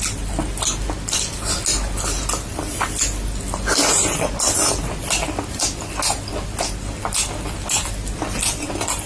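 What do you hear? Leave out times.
Close-miked eating of beef curry and paratha by hand: chewing, wet lip smacks, and fingers squishing through the curry, heard as scattered sharp clicks and smacks with a few small clusters.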